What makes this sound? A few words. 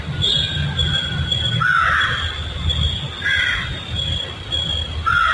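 bird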